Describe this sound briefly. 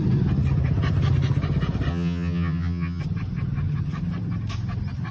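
Labrador puppy panting steadily.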